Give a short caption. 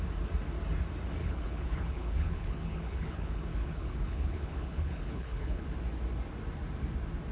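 LM-68M3 tram heard from inside the car while running along the line: a steady low rumble of the running gear on the rails, with no sudden events.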